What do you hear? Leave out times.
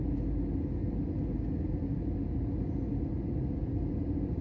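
Steady cabin noise inside an Airbus A320 airliner in flight: the jet engines and rushing airflow heard through the fuselage as a continuous low rumble. A faint click sounds a couple of times.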